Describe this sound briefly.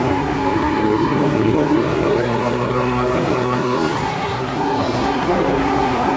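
Go-kart motor heard on board, running continuously under load, its pitch rising and falling with speed.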